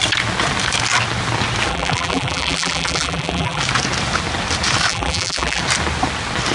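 Dog gnawing and tearing at a coconut's fibrous husk: irregular crackling rips as the husk fibres pull apart.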